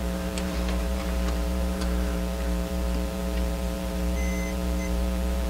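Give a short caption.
Steady electrical mains hum with a ladder of overtones, broken only by a few faint ticks.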